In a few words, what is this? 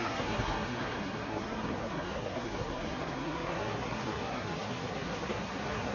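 stream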